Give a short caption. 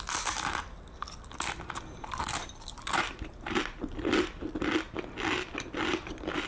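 Close-miked crunching and chewing of crisp baked cheese crackers made with kaki no tane rice-cracker pieces.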